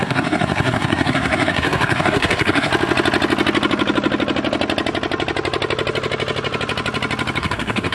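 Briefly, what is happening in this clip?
Two-wheel walking tractor's single-cylinder diesel engine running steadily while hauling a trailer loaded with rice sacks.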